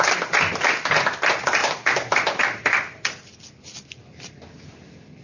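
Small audience applauding, the clapping dying away about two and a half seconds in, with a few last scattered claps after.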